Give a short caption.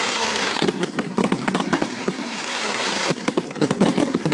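Fireworks display: aerial shells bursting in rapid bangs and crackles.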